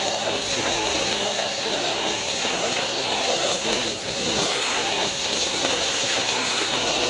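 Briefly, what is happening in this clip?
Steady rushing wind noise on a helmet-mounted camera's microphone during a fast downhill ski run.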